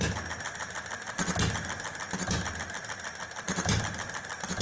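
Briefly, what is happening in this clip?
Model Witte single-cylinder stationary engine running on test.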